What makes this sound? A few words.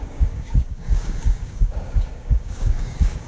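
footsteps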